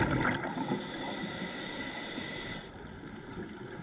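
Scuba regulator heard underwater: the rumble of exhaled bubbles dies away in the first half second, then a steady high hiss of the diver breathing in through the regulator lasts about two seconds and cuts off sharply.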